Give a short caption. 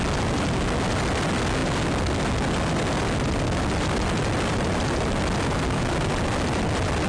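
Legal Eagle ultralight's engine running at low throttle with its propeller turning close to the microphone, mixed with wind noise. Very loud, overloading the recording.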